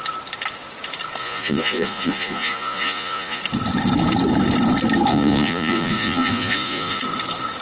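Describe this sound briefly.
Scuba diver's exhaled bubbles bursting from the regulator, recorded underwater.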